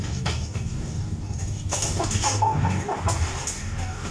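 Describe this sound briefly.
Chickens clucking in short calls, over a low steady hum, with a few sharp clicks.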